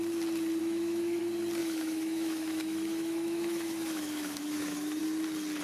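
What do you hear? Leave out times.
Parkside PRM 1300 A1 electric rotary lawnmower's 1300 W motor running with a steady whine while cutting grass over 20 cm tall at the 60 mm height, its pitch wavering under the load.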